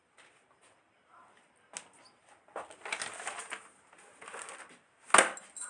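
Handling noises: scattered clicks and rustling that grow louder about two and a half seconds in, with one sharp knock about five seconds in.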